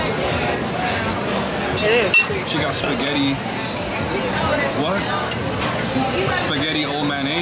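Diners' voices chattering in a busy restaurant, with a fork clinking against a ceramic plate; one sharp clink about two seconds in is the loudest sound.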